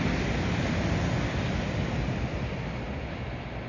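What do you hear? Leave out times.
Sanyo Shinkansen Nozomi train passing at speed.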